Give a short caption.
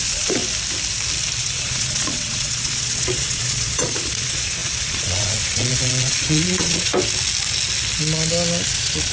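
Shrimp and garlic sizzling in hot oil in a nonstick frying pan, a steady hiss broken by frequent clicks and scrapes of a metal fork and slotted spatula stirring them against the pan.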